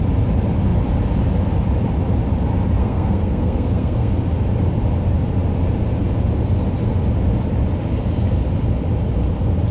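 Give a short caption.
Car driving on city roads: a steady low rumble of engine and tyre noise.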